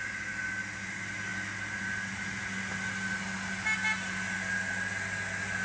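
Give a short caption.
Diesel engine of a heavily loaded Hino 500 box truck labouring uphill, a steady low hum with a steady high whine over it, growing louder as the truck approaches and passes close by.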